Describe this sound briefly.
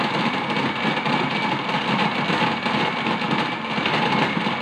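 Countertop electric blender running steadily at full speed, blending bananas, dates and milk into a shake: an even motor whir with a faint high whine over it.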